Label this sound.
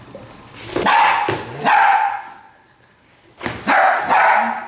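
dog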